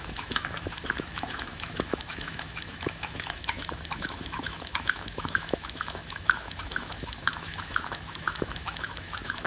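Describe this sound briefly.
Boxer dog licking and smacking at peanut butter stuck in its mouth: a faint, irregular run of quick wet tongue clicks and lip smacks.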